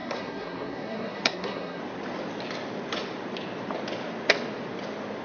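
Two sharp clacks about three seconds apart, with fainter taps between them, from blitz moves at a wooden chess board with a chess clock. Under them runs a steady background hall noise.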